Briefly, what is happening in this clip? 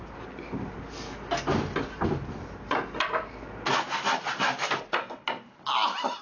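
Handsaw cutting a wooden board in short, uneven strokes, mixed with knocks and scrapes of the wood being handled.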